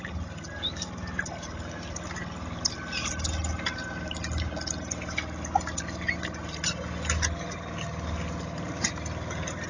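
Water lapping and dripping against the side of a small outrigger boat, with scattered light clicks and ticks.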